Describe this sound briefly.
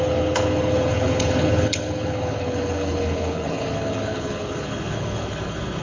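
Woodworking jointer running, its motor humming steadily.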